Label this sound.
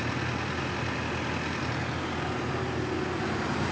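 truck engine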